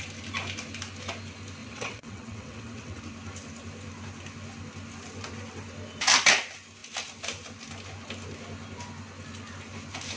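Hands handling a cardboard box tied with raffia string: scattered small rustles and knocks, and one louder brief scrape of cardboard about six and a half seconds in, over a steady low hum.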